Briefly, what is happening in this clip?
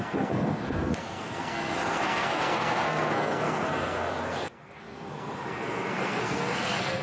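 Road traffic passing close by.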